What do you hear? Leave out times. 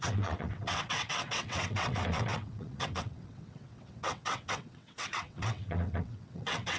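Airbrush spraying paint in many short hissing bursts, with the trigger pressed and released again and again, mixed with a few soft handling knocks.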